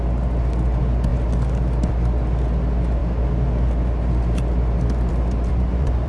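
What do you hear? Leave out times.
Steady low hum or rumble throughout, with faint, irregular clicks of keys being typed on a computer keyboard.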